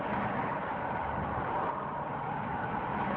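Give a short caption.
A car driving, heard from inside.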